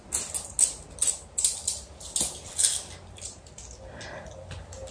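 Loose euro coins clicking against one another as they are slid and sorted by hand on a fabric mat: faint, a few clicks a second for about three seconds, then stopping.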